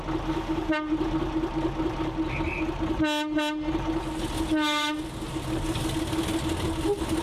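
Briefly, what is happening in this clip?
A small narrow-gauge diesel locomotive's engine runs steadily while its horn gives short toots, about seven in all, several of them in quick pairs.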